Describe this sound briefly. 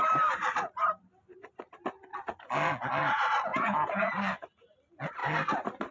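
A flock of domestic geese feeding from a plastic bowl of grain: rapid clattering and nibbling of many bills in the grain, coming in bursts, with occasional short goose calls.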